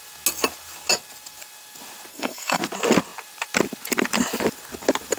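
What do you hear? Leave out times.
Irregular clicks, taps and knocks of a plastic quick-release bar clamp and a metal ring spanner being handled and fitted against a 125cc motorcycle cylinder head, set up as a makeshift valve spring compressor. A few isolated knocks come first.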